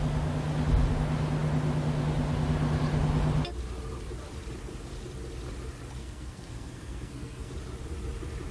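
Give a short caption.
Low, steady engine rumble of a vessel under way at sea.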